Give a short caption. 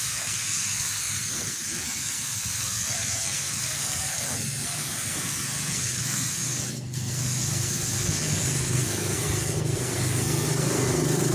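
Air spray gun hissing steadily as it sprays melamine lacquer, broken a few times by short gaps where the trigger is let off.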